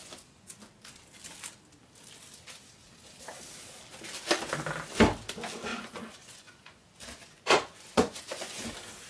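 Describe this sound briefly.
Clear plastic bag wrapping crinkling and rustling as it is handled, cut and pulled off a robot, with a few sharper cracks along the way.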